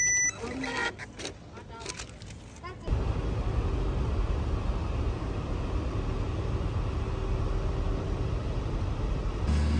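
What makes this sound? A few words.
truck cab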